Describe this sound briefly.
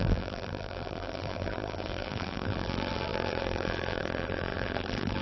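Low drone of boat engines from vessels under way, with faint tones that slowly drift in pitch.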